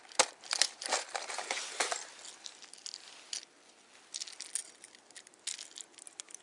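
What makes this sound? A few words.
tackle box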